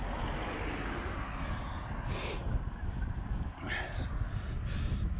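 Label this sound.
wind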